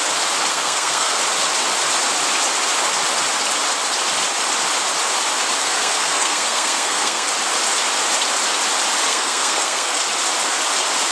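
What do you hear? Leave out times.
Steady rain falling: a dense, even hiss of many drops that stays level throughout.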